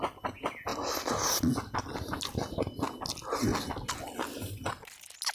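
A person chewing a mouthful of food close to the microphone, a run of small crunchy clicks several times a second, with a brief pause near the end.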